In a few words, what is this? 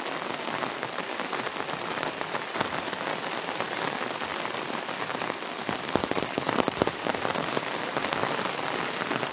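rain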